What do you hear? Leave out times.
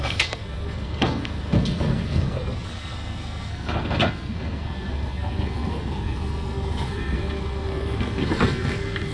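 JCB 3DX backhoe loader's diesel engine running steadily under digging load, a low rumble with a steady droning tone over it. A handful of sharp clanks and scrapes come from the backhoe bucket working the soil.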